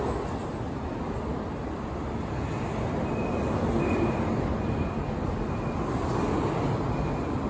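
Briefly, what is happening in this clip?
Steady rumbling outdoor traffic-type background noise, growing slightly louder.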